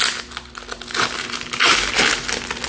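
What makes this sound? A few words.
foil wrapper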